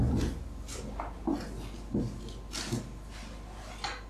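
A cardboard parcel box being handled: a thump at the start, then scattered knocks, scrapes and rubbing of cardboard, with a short rasp near the middle as tape or a label is picked at.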